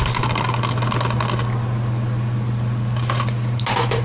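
Plastic Blu-ray case being handled and turned over: a run of faint light clicks and crackles in the first second and a half, then a sharper click just before the end, over a steady low hum.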